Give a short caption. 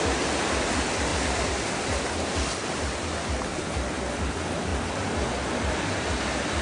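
Rear-engined jet airliner on landing approach: a steady jet rush that grows louder.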